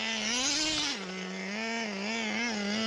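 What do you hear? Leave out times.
Traxxas Nitro Slash's small two-stroke nitro engine revving up and down over and over as the truck drives, the pitch swooping with each burst of throttle and settling to a steady tone in between.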